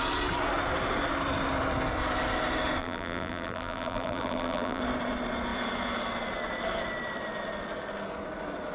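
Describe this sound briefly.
Sur-Ron X electric dirt bike riding along, its electric motor and drivetrain giving a thin whine over a steady rush of wind.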